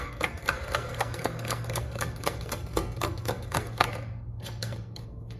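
A deck of cards being shuffled by hand: a quick, even run of soft card clicks, about four or five a second, thinning out to a few near the end.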